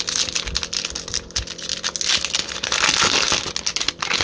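Foil wrapper of a hockey card pack being torn open and crinkled. The dense crackle is loudest a little past the middle and stops just before the end.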